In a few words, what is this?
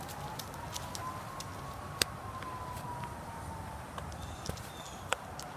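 siren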